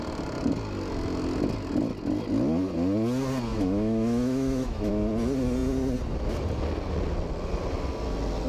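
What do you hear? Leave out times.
Dirt bike engine running under load, its pitch rising and falling again and again as the throttle is opened and closed.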